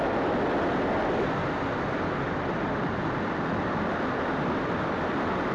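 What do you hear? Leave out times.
Paramotor engine and propeller running steadily in flight, the sound swelling and easing several times.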